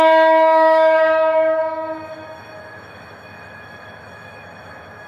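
GM GT-22 diesel locomotive's horn sounding one long, steady, loud note as the crew's greeting, fading away a little after two seconds in. The train runs on more quietly after that.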